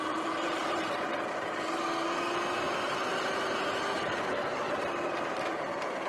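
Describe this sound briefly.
Sur-Ron Light Bee X electric dirt bike riding on dirt: the electric motor's steady whine, creeping slightly up in pitch, over a rush of wind and tyre noise.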